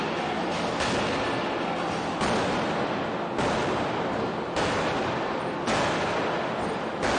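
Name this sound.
forging hammer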